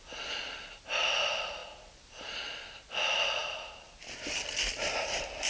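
A person breathing heavily close to the microphone, with a loud breath about every two seconds. Near the end come a few sharp clicks and crackles.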